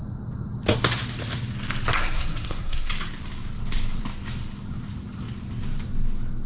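Clothing and gear rustling and brushing close to the microphone as a hunter shifts in a tree stand and picks up his compound bow: a sharp click about a second in, then several bouts of swishing. A steady high insect trill runs underneath.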